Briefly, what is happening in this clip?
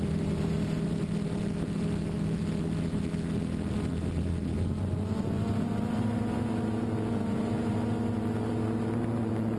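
DJI Phantom 2 quadcopter's electric motors and propellers whining steadily while it hovers, heard loud and close from the drone's own camera.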